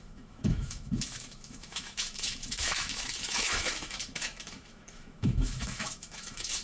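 Foil trading-card pack wrappers crinkling and cards rustling as they are handled, in short scattered bursts, with a soft thump under a second in and another past the middle.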